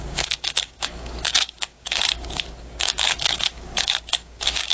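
Plastic Valk 3 speedcube being turned quickly by hand: rapid, irregular clacks of its layers snapping into place, in short flurries.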